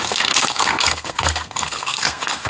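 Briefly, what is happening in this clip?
Clear plastic packaging crinkling and crackling as it is handled and pulled away from an action figure. The sound comes in louder bursts.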